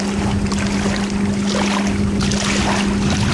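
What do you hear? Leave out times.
Small lake waves lapping and splashing in shallow water, with scattered soft splashes over a steady low hum and some wind rumble on the microphone.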